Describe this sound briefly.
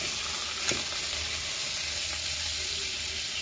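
Pieces of eel frying in hot oil in a metal kadai.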